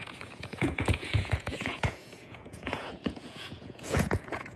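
Handling noise: irregular taps, knocks and scrapes as things are picked up and moved about, in two busier clusters about half a second in and near the end.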